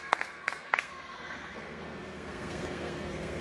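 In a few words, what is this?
clapping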